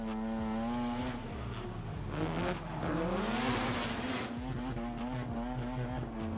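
Mazda RX-7 FC's turbocharged 13B rotary engine held at high revs through a drift. The revs dip and climb again about two and a half seconds in, with tyre squeal loudest in the middle.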